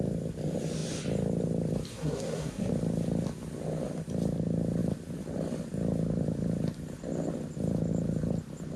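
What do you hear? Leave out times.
Domestic cat purring continuously while being stroked, swelling and fading in an even rhythm with each breath in and out.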